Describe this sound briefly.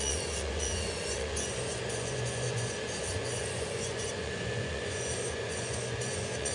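Electric nail drill (e-file) running steadily while its bit files down product on a fingernail. A scratchy rasp comes and goes as the bit touches and leaves the nail.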